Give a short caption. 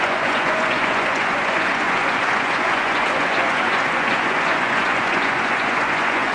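Large audience applauding: a dense, steady wash of clapping that holds an even level throughout.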